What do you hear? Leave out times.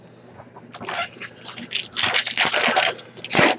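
Packs of trading cards being torn open and the cards handled and shuffled: irregular crinkling of wrappers and rustling with small clicks, broken by short pauses.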